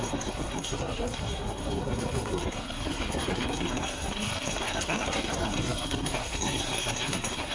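Gravel bike rolling downhill over a rocky dirt trail: tyres crunching over loose stones and the bike rattling with a constant stream of small knocks, over a steady rumble of wind on the microphone.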